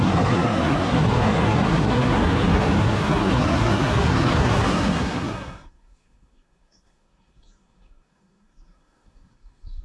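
Motorboat under way on a lake: a steady rush of wind and water with the engine underneath. It fades out about five and a half seconds in, leaving near silence with a few faint high chirps.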